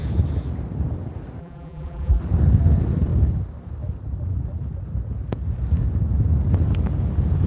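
Airflow buffeting the microphone of a camera on a paraglider in flight: a low rumbling wind noise that swells about two and a half seconds in, drops briefly a second later and builds again, with a couple of small clicks near the end.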